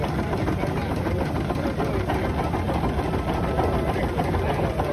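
Steam engine running steadily without load at its governed speed of about 150 rpm; the centrifugal governor has closed the butterfly throttle, so no distinct exhaust beats are heard.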